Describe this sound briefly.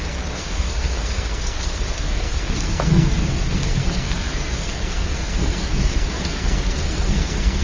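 Steady heavy rain.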